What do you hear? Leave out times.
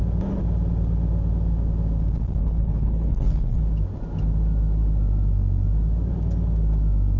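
Fire engine's diesel engine running under the cab as the truck drives slowly.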